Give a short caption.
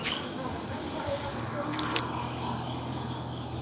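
Spinning fishing reel being handled.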